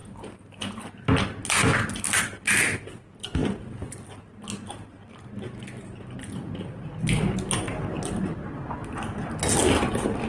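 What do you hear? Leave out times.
Crisp fried pani puri shells crunching as they are bitten and chewed, in irregular sharp crunches.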